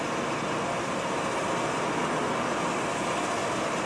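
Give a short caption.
Caterpillar hydraulic excavator's diesel engine running steadily as it works.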